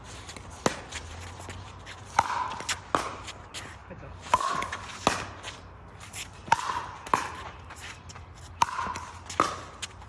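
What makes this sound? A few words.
pickleball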